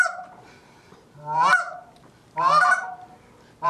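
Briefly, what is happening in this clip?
A hand-held goose call blown in a fast, rhythmic string of short honks.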